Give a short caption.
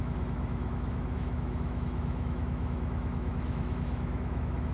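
Mitsubishi Fuso Aerostar city bus's diesel engine idling, heard from inside the passenger cabin as a steady low hum while the bus stands at the stop.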